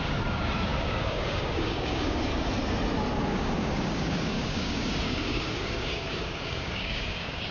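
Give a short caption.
Airbus A380-842's four Rolls-Royce Trent 900 turbofans on final approach, passing low overhead.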